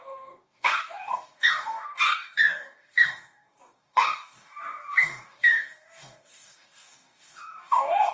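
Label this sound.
dog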